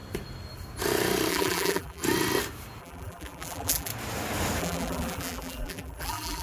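A small cordless screwdriver's motor runs in three short bursts, with a steady whine while it spins, as it backs out the screws holding a speaker's metal grille.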